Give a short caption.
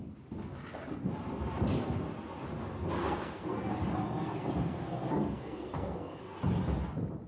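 Repeated knocks, thuds and scraping as a wardrobe is carried by several people and shifted into place on the floor.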